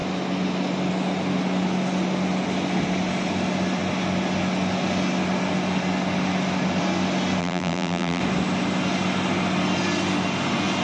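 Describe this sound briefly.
CAT Kress pot carrier's diesel engine running with a steady drone as the machine drives.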